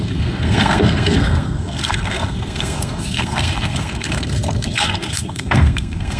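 Water splashing and sloshing at the side of a boat as a hooked catfish struggles at the surface, with a few light knocks and clicks from the tackle and hull.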